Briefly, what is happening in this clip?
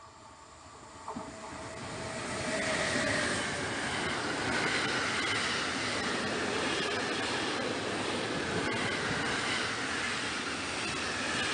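Freight train of intermodal container wagons, hauled by a Vectron electric locomotive, running past.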